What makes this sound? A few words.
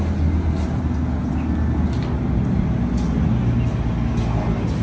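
vehicle engine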